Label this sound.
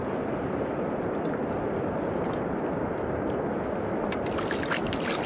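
fish splashing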